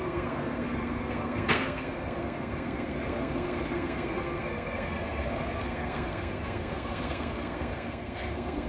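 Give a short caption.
Steady hum and low rumble of supermarket background noise.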